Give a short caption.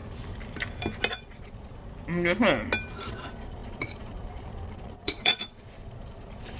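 Metal fork clinking against a bowl of pasta a few times.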